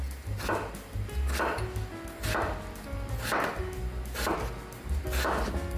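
Chef's knife dicing peeled raw potatoes on a wooden cutting board: six firm cuts about a second apart, each ending in a sharp knock of the blade on the board.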